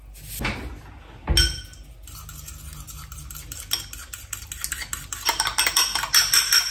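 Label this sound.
fork whisking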